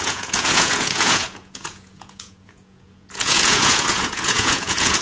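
Plastic salad bag crinkling as it is handled and shaken to tip out the leaves. It comes in two spells with a pause of about a second and a half between them.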